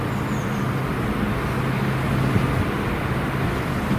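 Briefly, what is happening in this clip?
Railway locomotive running with a steady low hum over a rumbling background.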